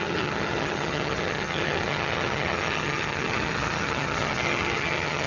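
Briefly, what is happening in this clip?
A John Deere farm tractor's diesel engine running under load as it drives close past, towing a loaded dump trailer, with the steady noise of the tyres rolling through wet gravel.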